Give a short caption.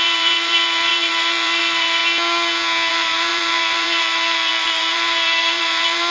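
Flexible-shaft rotary tool running at constant speed with a carving burr grinding into skateboard maple laminate: a steady high-pitched whine over a grinding hiss.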